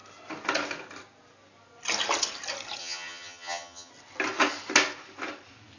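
Water poured from a bottle into a pot that already holds water, splashing in a few separate pours, the longest about two seconds in. There is a sharp knock a little after four and a half seconds in.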